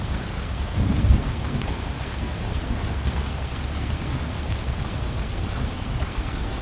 Soundscapes > Nature
Thunderstorm, Provence, France. 3
Recording of a thunderstorm in rural Provence, France in april 2025. The is third of three perspectives. In this one there is medium focus on raindrops. Recorded on 29th April 2025. Recorded using Sennheiser MKH 8040s in ORTF arrangement.